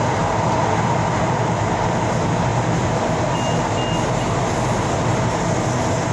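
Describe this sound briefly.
Tyne and Wear Metro train running on the rails, heard from inside the passenger car: a steady rumble and rail noise that does not let up.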